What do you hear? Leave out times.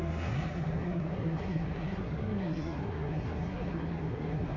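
Volvo single-deck bus running, heard from inside the cabin.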